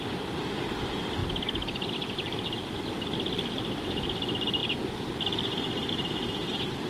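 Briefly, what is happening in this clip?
Outdoor bush ambience: a steady low rumble of wind on the microphone under a steady high hiss.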